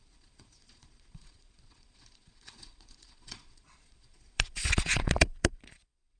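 Inflated air-column plastic packaging rustling and crinkling as hands press and shift it inside a cardboard box, with light scratchy rustles at first and then a loud burst of crinkling about five seconds in that cuts off suddenly.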